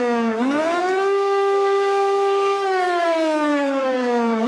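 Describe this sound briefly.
Hörmann HLS F71 compressed-air high-performance siren, built 1971, sounding the 'Warnung der Bevölkerung' civil-defence warning.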